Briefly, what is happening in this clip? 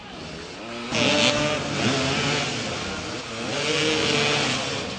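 Several motoball motorcycles revving and accelerating over a wet court, their engine pitch rising and falling repeatedly, with three swells of hiss along the way.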